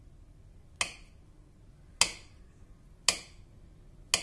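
A knife cutting through boiled gram-flour gatte and clicking against the plate beneath, four sharp taps about a second apart.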